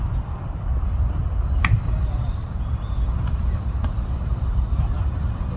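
Infield ground-ball practice: a few sharp knocks of baseball on bat or glove, the loudest about two seconds in and another near the end, over a steady low rumble. Faint short high chirps come in between.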